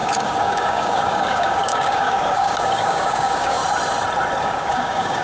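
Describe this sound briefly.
Underwater sound muffled by a camera housing.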